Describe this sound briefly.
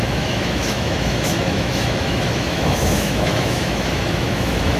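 Subway train running through a tunnel, heard from inside the car: a steady rumble of wheels and motors.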